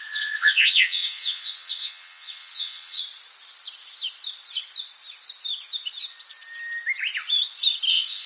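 Songbirds chirping: quick, high chirps and falling sweeps several times a second, with a steady whistled note at the start and another about six and a half seconds in.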